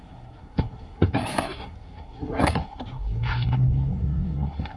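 Cart parts being handled and unpacked: scattered sharp knocks and clicks, with a few short rustles, as wheels and packing pieces come out of a plastic cart tub. A low steady hum comes in near the middle and fades about four and a half seconds in.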